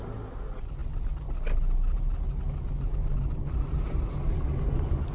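Steady road and engine rumble of a moving car, heard from inside the cabin through a dashcam microphone. A short click comes about one and a half seconds in.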